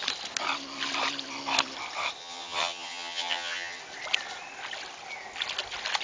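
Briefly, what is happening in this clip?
Bulldogs wading and splashing through a shallow muddy puddle.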